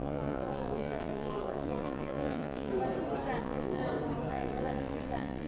Porto, Portugal - People waiting at funicular
People waiting at funicular, near Ponte Luis, Porto, Portugal, Zoom H6